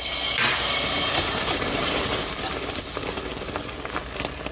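Hot caramel, near 250 °F and just off the heat, sizzling as vanilla extract is poured in. The sizzle swells, then dies away over a few seconds, with one sharp tap about half a second in.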